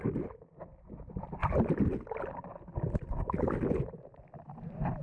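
Water sloshing and splashing in uneven surges, with two short lulls.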